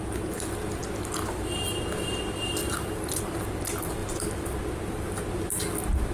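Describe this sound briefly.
Close-up eating sounds: biting into raw onion rings and chewing chicken leg curry with rice, with many short wet mouth clicks and smacks over a steady low hum. One louder knock comes late on.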